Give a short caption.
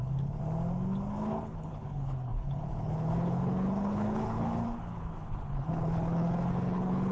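2006 Mustang GT's 4.6-litre V8 exhaust, through a catless Pypes off-road X-pipe and Magnaflow axle-back mufflers, heard inside the cabin.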